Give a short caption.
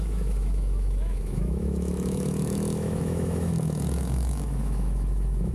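ATV and dirt bike engines running and revving during a group street ride.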